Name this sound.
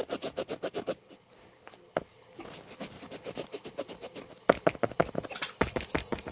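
marker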